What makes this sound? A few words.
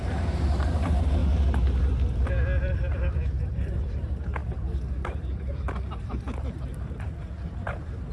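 car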